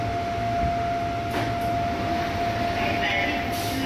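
Seoul Subway Line 5 train car coming to a stop at a station: a steady low rumble with a constant thin whine, a couple of faint clicks, then a short hiss near the end as the doors open.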